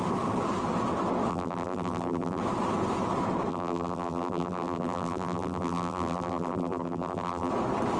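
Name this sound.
wind noise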